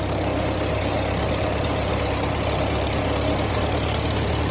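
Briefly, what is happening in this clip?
Farmall B tractor's four-cylinder engine running steadily, heard from the operator's seat close to the exhaust, with the Woods belly mower working underneath.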